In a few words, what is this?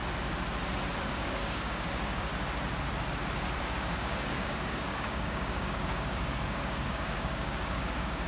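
waves on deck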